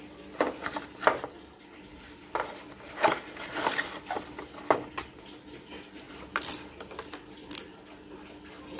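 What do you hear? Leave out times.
Stiff clear plastic blister packaging being handled and opened.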